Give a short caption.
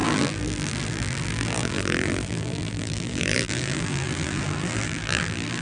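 Several motocross bikes racing through a dirt corner one after another. Their engines are revved hard, with notes rising and falling as riders back off and accelerate out of the turn.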